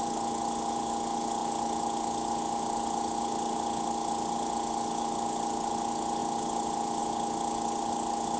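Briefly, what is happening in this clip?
Small air compressor running steadily: a constant motor hum with a high hiss, supplying the air pressure that forces the clear urethane into the silicone mould.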